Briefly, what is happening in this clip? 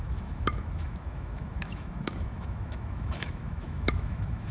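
A plastic pickleball being struck with plywood paddles and bouncing on an asphalt court.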